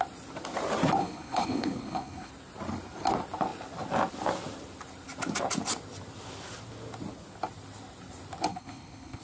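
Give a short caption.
Light plastic clicks and short scrapes from a 3D-printed hairdryer brush attachment being handled, its rows of brush pins slid in and out on the movable base. The sounds come in scattered clusters.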